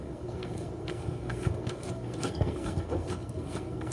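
Block of cheese rubbed on a flat handheld metal grater: faint, quick scraping strokes, about three a second.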